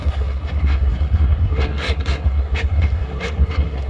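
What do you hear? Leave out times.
Land train carriage rumbling along in motion, with a steady low rumble and a constant stream of short rattles and clicks from the carriage's windows and fittings.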